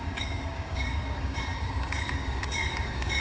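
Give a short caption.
Amtrak GE Genesis P42DC diesel locomotives approaching and passing, their engine rumble growing steadily louder.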